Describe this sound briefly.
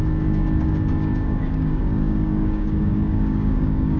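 Airbus A330-200 jet engines heard inside the passenger cabin while the airliner moves along the ground: a steady, loud hum with a constant whine over it.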